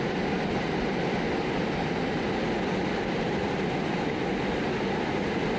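Muddy river water rushing over a dam's weir, a steady, even rushing noise with no changes.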